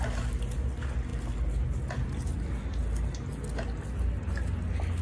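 Swimming-pool water lapping and splashing lightly, with scattered drips, over a steady low rumble.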